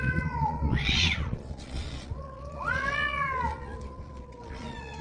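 A crowd of hungry stray cats meowing at feeding time, several overlapping drawn-out meows that rise and fall, with a short hiss-like burst about a second in.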